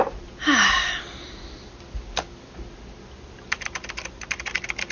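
Typing on a MacBook laptop keyboard, a quick run of keystrokes over the last second and a half. Before it come a couple of single knocks and a brief noisy rush in the first second.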